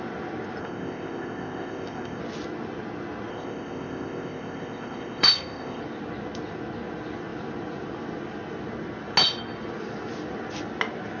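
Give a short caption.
Hammer blows on a steel anvil while forging a hot nail: about eight single sharp strikes spread out, each with a brief metallic ring, over a steady rushing background noise.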